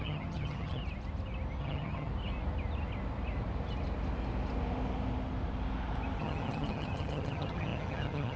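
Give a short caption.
Many birds chirping over a steady low rumble from a distant approaching diesel locomotive.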